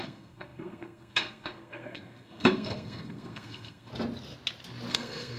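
Scattered light clicks and taps of small metal parts being handled as the furnace's flame sensor is taken out. A low hum starts to rise near the end.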